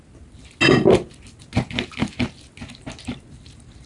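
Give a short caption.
Spiralized cucumber and chives squeezed by hand to press out their juice.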